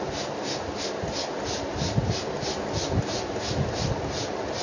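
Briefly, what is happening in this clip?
Hand trigger spray bottle misting a chocolate sponge cake layer to soak it.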